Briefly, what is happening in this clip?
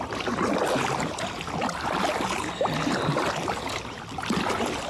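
Kayak paddle strokes turning the boat.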